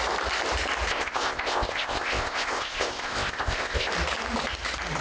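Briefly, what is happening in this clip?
Audience applauding.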